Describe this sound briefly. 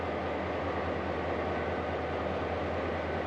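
Algoma Central F-unit diesel locomotive running at a steady idle, a constant engine hum.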